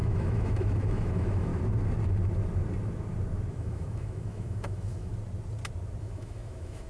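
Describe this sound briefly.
Car driving on a road: a low, steady rumble of engine and tyres.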